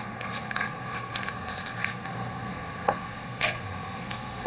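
Wooden pepper mill grinding peppercorns over a bowl: a quick run of faint, gritty clicks. About three seconds in comes one sharp knock, then two lighter knocks.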